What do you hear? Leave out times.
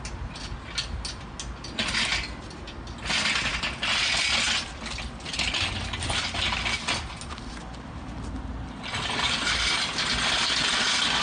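Engine crane rolled across pavement on its steel casters, with the lifting chains and the engine hanging from them clinking and rattling.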